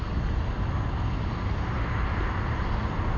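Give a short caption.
Outdoor night ambience: a steady low rumble.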